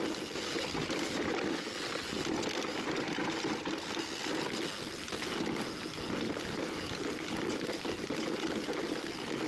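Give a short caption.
Mountain bike riding down a rough, rocky and rooty trail: tyres rolling and crunching over dirt and stones, with frequent knocks and rattles as the bike hits bumps.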